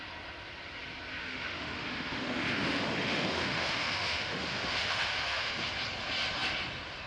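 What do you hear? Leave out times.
The Rolls-Royce Trent XWB engines of an Airbus A350-1000 at takeoff thrust as the airliner accelerates down the runway past the listener.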